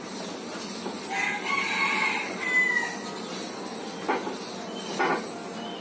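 A rooster crows once, a long call held steady and then dropping at the end. Later come two short thumps about a second apart, bare feet stepping on the wooden floorboards as a person gets up from a prostration.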